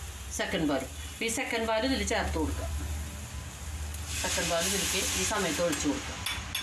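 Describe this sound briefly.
Masala-coated fish pieces sizzling as they fry in a steel pan and are stirred with a spatula.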